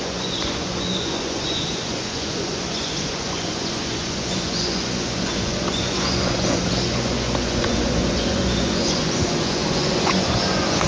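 Outdoor ambience: a steady low hum with faint, short, high chirps repeating throughout and a few small clicks, and a low rumble building near the end.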